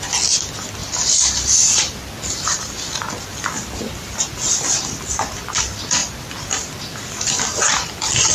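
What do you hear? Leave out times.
Paper and card rustling and sliding as the flaps and pockets of a handmade paper junk journal are opened and cards are pulled out, with soft taps of card on the wooden table.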